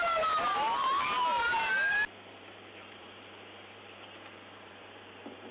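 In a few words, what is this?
police siren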